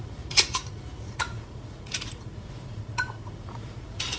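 Metal canning jar lids and rings clinking as they are picked from a pile and handled: a handful of short, separate clinks, with a quick cluster near the end.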